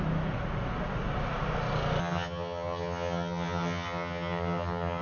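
Steady outdoor traffic noise from vehicles on a nearby road. A low hum under it cuts off suddenly about halfway through.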